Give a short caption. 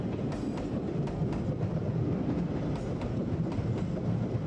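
JR Kyushu 817-series electric train running past at close range, its wheels clattering over the rail joints in a dense rumble.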